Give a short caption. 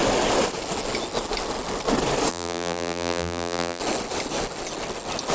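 A small, rocky river flowing over rocks and riffles in a steady rush.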